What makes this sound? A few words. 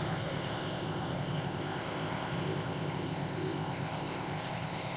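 tractor engine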